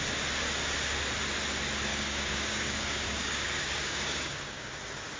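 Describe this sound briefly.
WashTec SoftCare2 rollover car wash running: spinning foamed-polyethylene brushes and water spray make a steady rushing hiss over a low motor hum that comes and goes.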